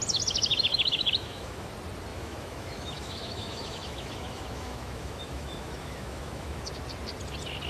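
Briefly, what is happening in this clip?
Daytime countryside ambience: a steady hiss of breeze with birds calling.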